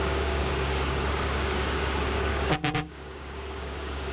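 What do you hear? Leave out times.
Diesel engine of a loaded Dongfeng logging truck running steadily at low speed as it crawls along a dirt mountain track.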